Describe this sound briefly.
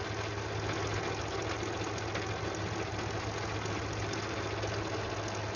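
Overlocker (serger) running at a steady speed as it stitches along the edge of a seam.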